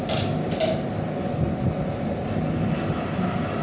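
Cake-decorating turntable spun by hand: two quick pushes in the first second, each a short rush of sound, then the turntable turning on with a low, steady running noise.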